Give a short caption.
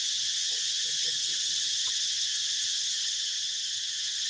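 Steady, high-pitched chorus of insects, with faint short calls now and then.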